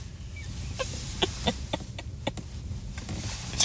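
A woman's stifled laughter behind her hand: a string of short clicking catches in the throat, then a loud breath out near the end, over a steady low rumble in the car's cabin.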